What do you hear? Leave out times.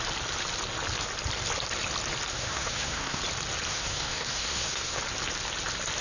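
Chicken pieces deep-frying in oil in a black iron pan over a wood fire: a steady sizzle with small scattered crackles.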